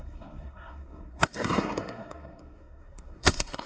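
Two shotgun shots about two seconds apart, fired at doves in flight; the first is followed by a short rolling tail.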